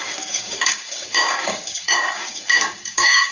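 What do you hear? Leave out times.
A spatula scraping fried masala (onion, green chillies, cumin and coriander seeds) out of a pan into a mixer jar for grinding.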